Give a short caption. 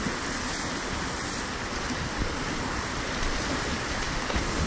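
Whitewater river rapids rushing steadily and loudly, heard close at water level from the kayak.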